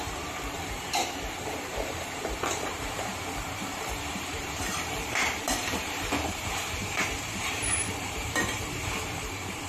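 Vegetables frying in sauces over a high flame, sizzling steadily, while a utensil stirs them and clinks sharply against the pan about eight times at irregular intervals.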